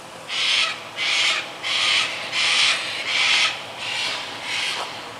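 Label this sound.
bird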